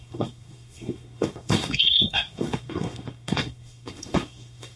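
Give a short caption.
Capuchin monkey rummaging in a shiny plastic gift bag: crinkling and rustling of the bag throughout.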